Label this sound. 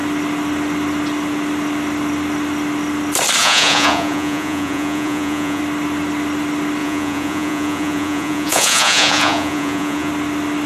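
rifle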